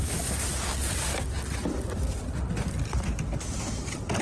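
Steady low outdoor rumble with a few light knocks, and a louder, brief rush of noise about four seconds in.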